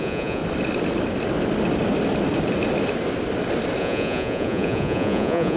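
Steady rush of wind on the microphone mixed with Völkl Kendo skis carving down a groomed run, the ski edges scraping on the snow.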